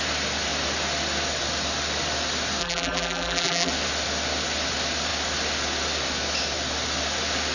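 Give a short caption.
VMC220L CNC vertical machining center milling a bore in a cast metal part with an end mill under flood coolant: a steady running hum of spindle and cut with a few faint ticks.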